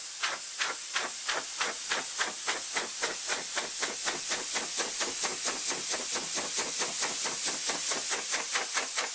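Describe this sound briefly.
Large two-blade carbon-fibre propeller, about 30 inches, turned by a big brushless outrunner motor, each blade pass a whoosh over a steady rush of air.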